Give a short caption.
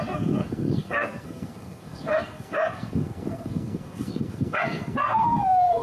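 A dog barking in spells.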